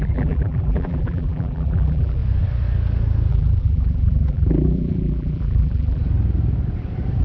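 Motorcycle running along the road, with heavy wind rumble on the microphone.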